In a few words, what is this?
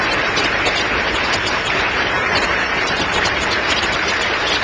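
applause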